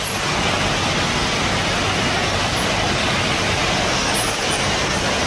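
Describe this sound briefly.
Gas burner flames hissing steadily as they heat glass rods, with a few short clicks.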